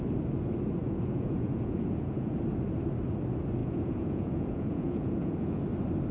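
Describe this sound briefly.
Steady, low cabin noise of a Boeing 737-700 in flight: its CFM56-7B turbofan engines and the rushing air, heard from a window seat over the wing.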